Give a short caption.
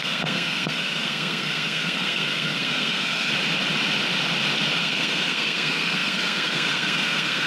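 Churning whitewater rapids in a concrete channel: a steady rush of water that grows slightly louder.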